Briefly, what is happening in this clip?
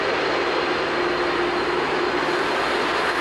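Boeing 787-9 airliner's Rolls-Royce Trent 1000 jet engines roaring steadily as it climbs out after take-off, with a steady low hum and a faint high whine in the roar.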